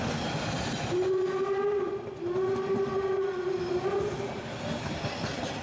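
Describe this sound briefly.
Harz narrow-gauge steam train passing close by.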